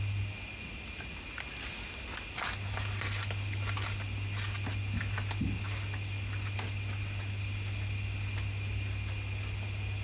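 Night insect chorus of crickets trilling steadily, with short high chirps repeating about every two seconds. A low steady hum drops out near the start and returns about two and a half seconds in, and a few faint clicks come between about one and a half and four and a half seconds in.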